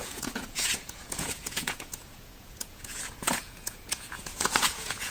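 Pages of a glossy magazine being leafed through by hand: faint, short paper rustles and flaps at irregular intervals.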